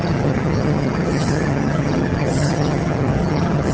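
A street broom sweeping pavement, with a swish about every 1.3 seconds, over a steady low rumble of city traffic. Faint bird chirps come through now and then.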